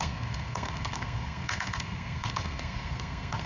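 Typing on a computer keyboard: a quick, irregular run of sharp key clicks as a line of code is entered.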